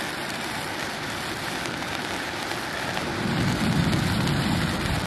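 Handheld firework fountain burning with a steady hiss of spraying sparks. A louder low rumble swells in about three seconds in and fades near the end.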